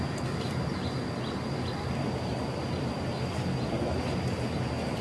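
Outdoor ambience: a steady low rumble under a thin, steady high-pitched whine, with a few short, faint chirps about half a second in.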